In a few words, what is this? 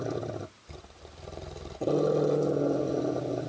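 dog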